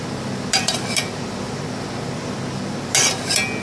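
Metal spoon clinking against a stainless steel saucepan and ceramic dish while sauce is spooned out: a couple of light clinks about a second in, then a few more near the end, one ringing briefly.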